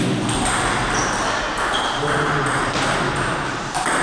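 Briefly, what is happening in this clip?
Table tennis practice rally: a celluloid-type ball struck back and forth, a quick, steady run of hollow clicks from the bats and the table, with ball strikes from other tables mixed in.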